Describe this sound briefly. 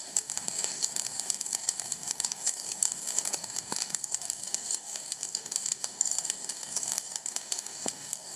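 Stick welding arc of a 1/8-inch 7018 electrode at about 120 amps, dragged along a fillet joint without weaving: a steady crackling sizzle with scattered sharp pops.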